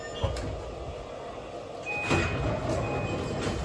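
Cabin of a JR Kyushu BEC819 series battery-electric train coming to a stop at a station while braking: a steady rumble with a sharp knock about half a second in, then a louder rush of noise with a high steady tone from about two seconds in.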